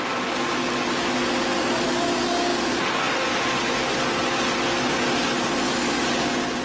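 Foam shredder running, a steady mechanical drone with a hum; it gets quieter about six and a half seconds in while the hum carries on.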